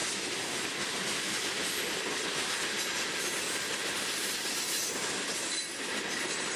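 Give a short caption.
Freight train of open-top hopper cars rolling past close by: a steady loud rumble and rattle of steel wheels clicking over the rail joints, with now and then a thin high wheel squeal.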